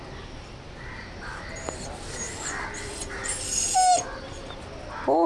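Indian native dog making short whining 'talking' sounds: a brief high whine about three and a half seconds in, then two short calls near the end.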